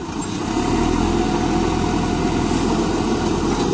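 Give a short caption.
JCB 3DX backhoe loader's diesel engine running under working load.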